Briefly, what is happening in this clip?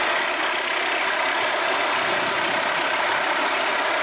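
Military helicopter hovering and flying low overhead: a steady rotor and turbine drone with a constant whine, unchanging in level throughout.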